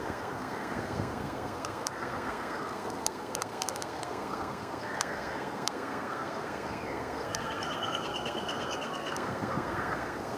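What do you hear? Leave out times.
Several birds calling and chattering, short whistled and warbling notes over a steady outdoor din.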